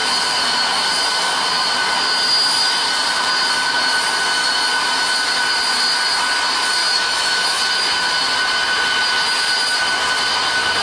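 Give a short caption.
Rail yard track snow blower running and blasting snow off the tracks: a steady high whine over a rush of blown air.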